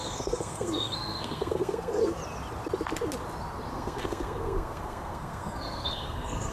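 Birds calling: a low, pulsed cooing call repeats in short phrases through the first five seconds or so, while small birds chirp high above it throughout. A low rumble swells near the end.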